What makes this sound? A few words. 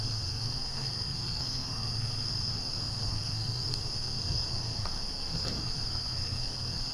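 insects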